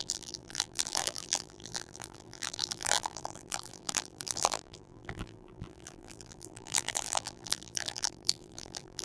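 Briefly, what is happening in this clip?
Plastic wrappers of 2017 Panini Donruss baseball card packs crinkling and tearing as the packs are opened, with the cards handled and flicked through; irregular short bursts of crackling throughout.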